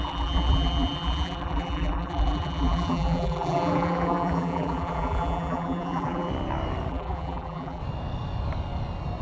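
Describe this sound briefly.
Align T-Rex 550E electric RC helicopter flying, its Kontronik Pyro brushless motor and rotor giving a steady high whine over a lower rotor hum.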